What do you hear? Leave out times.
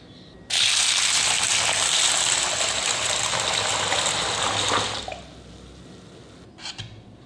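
A run of kitchen preparation sounds with steel utensils: short scrapes and clinks against steel bowls and plates, and water poured from a steel cup onto dry lentils.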